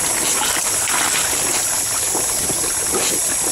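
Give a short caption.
Shallow stream running over stones, with occasional splashes and sloshing as soapy clothes are lifted and wrung out over a washbasin standing in the water. A steady high-pitched whine sits above it all.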